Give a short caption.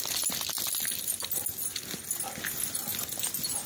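Footsteps and dogs' paws on a gravel trail, an irregular run of small scuffs and clicks, with light jingling from collar tags or leash hardware as two dogs walk on leash.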